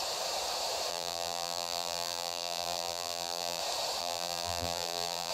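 Steady hiss from the noise floor of an old archive video recording, with one soft low thump about four seconds in.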